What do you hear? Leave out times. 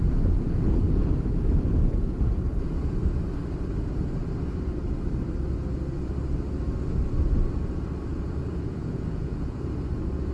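SsangYong Korando 2.9 TD's five-cylinder turbodiesel and drivetrain rumbling low as the vehicle drives slowly over an overgrown dirt track.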